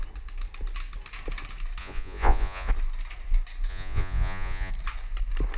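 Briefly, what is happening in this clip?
Rapid, irregular pops of paintball markers firing, some close and some further off, over a steady low wind rumble on the camera microphone.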